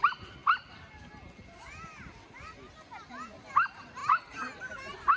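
A small dog barking, short sharp yaps that come in pairs three times, over faint chatter of people nearby.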